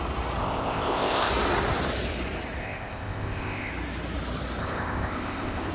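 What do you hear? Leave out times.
Traffic on a wet road: steady tyre hiss and engine noise over a constant low rumble.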